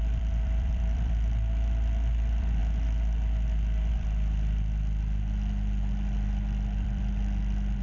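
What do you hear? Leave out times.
Aluminum boat's motor running steadily under way.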